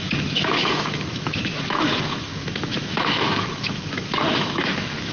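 Tennis rally: the ball is struck back and forth by rackets, giving a sharp hit about every second and a quarter, with fainter knocks between.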